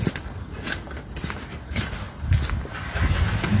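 Footsteps on a concrete driveway, irregular steps with light knocks and phone-handling noise as someone walks around a trailer.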